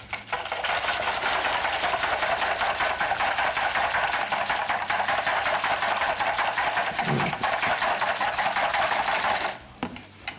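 A wire whisk beaten fast through a runny mixture in a measuring jug: a loud, steady rapid clatter of the wires against the jug's sides. About nine and a half seconds in it breaks into a few separate strokes.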